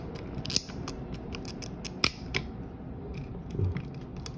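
Small plastic-and-metal clicks and handling noises from a Minolta SRT101 35 mm film camera as film is being threaded onto its take-up spool, with a few sharp clicks, the loudest a little past two seconds in.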